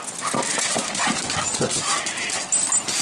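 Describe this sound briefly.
Small dogs playing, moving about with quick, irregular scuffles and taps and short breathy sounds.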